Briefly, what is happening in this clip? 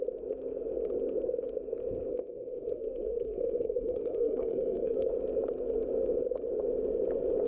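Underwater sound heard through the camera: a steady muffled hum with many scattered sharp clicks and crackles.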